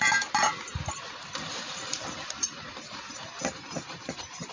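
Metal clinking of a steel bowl and a long steel ladle against an iron kadai: two sharp clanks about half a second in, then lighter, scattered clinks as the contents are stirred.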